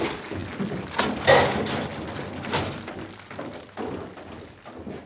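Cigarette vending machine being worked by hand: a series of mechanical clunks and knocks, about six in all. The loudest comes about one and a half seconds in, with a short metallic ring.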